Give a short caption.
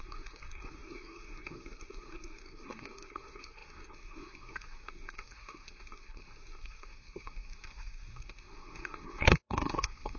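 Muffled underwater sound of water moving around the microphone, a steady wash with scattered faint clicks.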